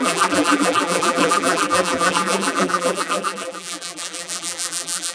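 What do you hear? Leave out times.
Shinto saw rasp scraping wood from a Stratocaster body in rapid back-and-forth strokes, hogging out the rib cage contour.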